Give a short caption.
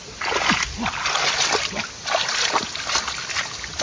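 Shallow water splashing and trickling in irregular bursts as hands work in it.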